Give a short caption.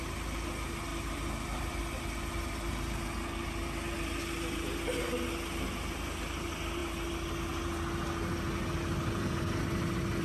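A pneumatic grease pump running.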